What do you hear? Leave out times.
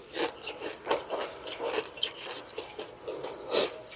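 Close-up crunching and chewing of crispy chicharon (fried pork rind), with many sharp crunches throughout.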